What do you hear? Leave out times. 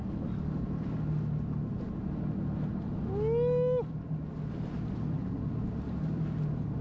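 A jet ski engine runs steadily at low speed with wind and water noise on the microphone.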